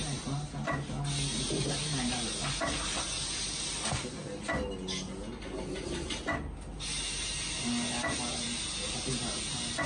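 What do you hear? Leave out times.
Zebra ZT400-series thermal label printer running its RFID calibration.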